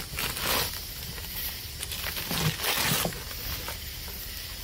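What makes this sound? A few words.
newspaper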